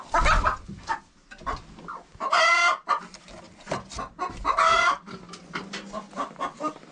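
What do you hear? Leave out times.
Chickens in a coop clucking and cackling.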